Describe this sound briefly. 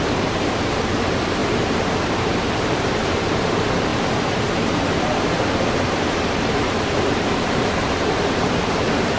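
LeBlond ND engine lathe running under power, its carriage moving slowly along the bed on power feed.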